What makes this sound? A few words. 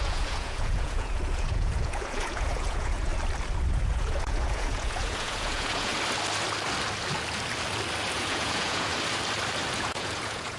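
waves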